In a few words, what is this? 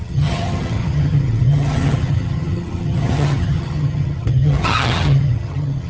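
car exhaust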